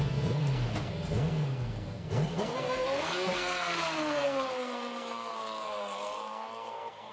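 Yamaha-engined racing sidecar outfit launching from the start line. The engine note jumps up sharply about two seconds in, climbs and falls through the gears as it accelerates away, and fades near the end.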